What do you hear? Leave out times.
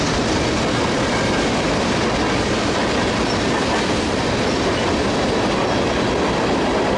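Freight cars of a mixed freight train (boxcars, covered hoppers and tank cars) rolling past close by. A steady, loud noise of steel wheels on rail, with faint high squeals now and then.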